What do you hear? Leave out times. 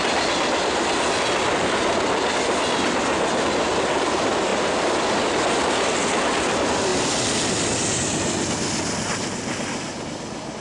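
BNSF freight train passing close by.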